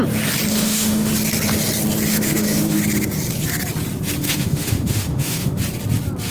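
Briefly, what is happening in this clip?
Dry, crispy fallen leaves being crumpled and crunched by hand into a pile, a continuous rustling crackle full of small snaps.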